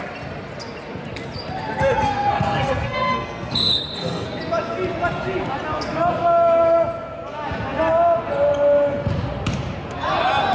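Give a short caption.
Echoing sports-hall sounds during volleyball play: volleyballs being struck and bouncing on the hard court floor, mixed with players' shouts and calls around the hall.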